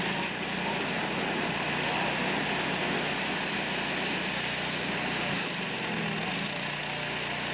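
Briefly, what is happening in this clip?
Multitek firewood processor running steadily, its engine and hydraulics working.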